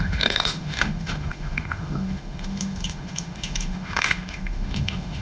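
A black cat crunching dry kibble from a bowl: a steady run of small crisp crunches and clicks, loudest about half a second in and again near four seconds.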